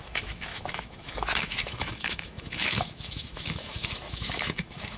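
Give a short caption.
A pet hedgehog moving about on a wooden floor: a run of small clicks and patters.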